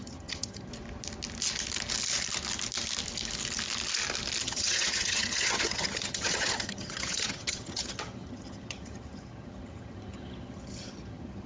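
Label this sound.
card pack wrapper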